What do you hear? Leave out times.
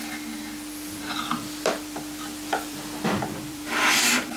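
A whetstone on the guide rod of a fixed-angle knife-sharpening jig, rubbed back and forth along the edge of an N690 stainless steel blade wetted with WD-40 oil.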